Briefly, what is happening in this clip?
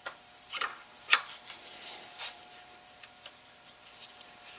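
A few scattered clicks and taps.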